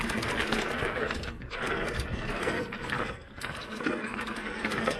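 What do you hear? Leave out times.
Bafang M600 mid-drive e-bike motor whirring under pedal assist, with tyres rolling over a dirt trail. The sound drops away briefly several times.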